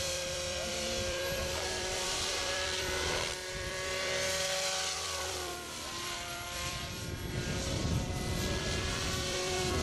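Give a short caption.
Radio-controlled model helicopter spooling up.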